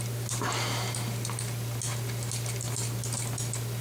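Small, irregular metallic clicks, a few a second, of an Allen key being worked in the hex-head screws that hold a side saddle to a Remington 870 shotgun receiver, over a steady low hum.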